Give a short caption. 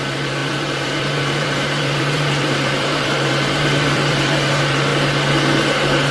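A short beep.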